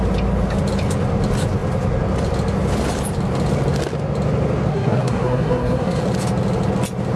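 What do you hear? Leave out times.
Semi truck's diesel engine running steadily while driving, a loud low drone with road noise and scattered brief clicks and rattles.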